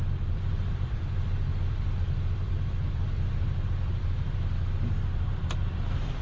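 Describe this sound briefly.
Semi-truck diesel engine running steadily at low revs, heard from inside the cab.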